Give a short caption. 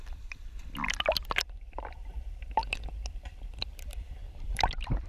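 Lake water sloshing, gurgling and splashing around a GoPro held at the waterline by a swimmer, with irregular splashes from swimming strokes and a low rumble of water against the camera housing.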